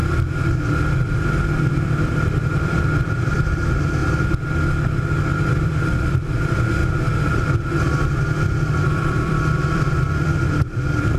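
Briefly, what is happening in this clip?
Scarab speedboat's engine running steadily under way: a constant low drone with a thin steady whine above it.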